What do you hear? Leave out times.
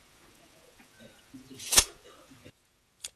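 Steel tape measure being handled.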